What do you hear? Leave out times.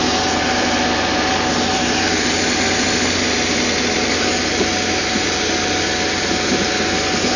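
Homemade bandsaw mill running steadily, its band blade cutting along a long spruce log, with a constant machine hum and steady whine.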